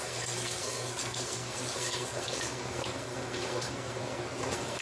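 Stock being poured into a hot soup pot and stirred in, splashing and dripping, with light clicks of the spoon against the pot and one sharper clink near the end. A steady low hum runs underneath.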